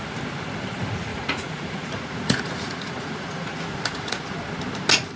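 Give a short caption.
Scattered sharp plastic clicks and knocks as parts inside an opened Epson L130 inkjet printer are handled, over a steady background hiss.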